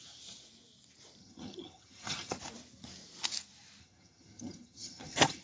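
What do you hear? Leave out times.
Books being handled on a library shelf: irregular clicks and rustles as plastic-jacketed graphic novels are touched and shifted.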